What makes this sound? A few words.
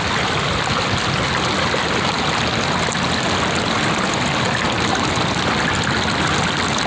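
fountain water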